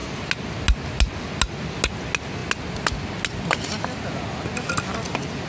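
Knife chopping into thin wooden slats to split kindling for a campfire: a series of about ten sharp wooden knocks, roughly three a second, followed by a few faint ticks near the end.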